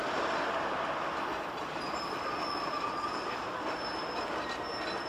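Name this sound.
tram horn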